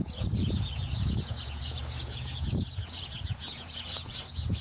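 Small birds chirping busily, many short falling chirps a second. Under them come low thumps and rustling, loudest right at the start and about two and a half seconds in.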